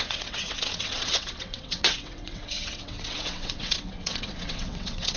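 Handling and opening a small jewellery package: rustling and crinkling of the wrapping with a scatter of sharp clicks and light clinks from the necklace inside, the sharpest click a little over one and a half seconds in.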